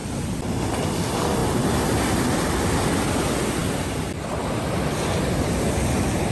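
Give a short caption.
Ocean surf breaking and washing up a sand beach, with wind buffeting the microphone. The rush grows gradually louder.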